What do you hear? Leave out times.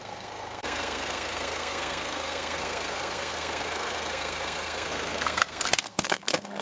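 Car engine running steadily close to the ground.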